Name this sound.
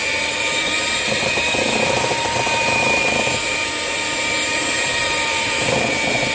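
hand mixer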